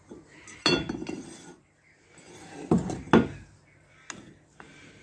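A metal ingot mould gripped in tongs being tipped and knocked against a block to free a freshly cast copper ingot: several separate metallic clanks and clinks, two of them close together about three seconds in.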